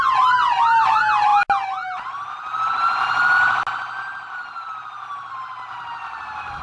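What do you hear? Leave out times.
Police siren switching between a fast yelp and a slow wail.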